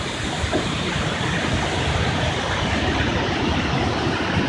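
Waterfall close by: a steady rush of falling water.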